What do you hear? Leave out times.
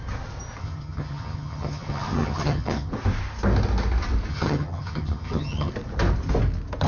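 Irregular knocks, clunks and rattles of lawn equipment being handled and hung on metal wall racks inside an enclosed trailer: a tool set into a rack and a backpack leaf blower hung on its hook.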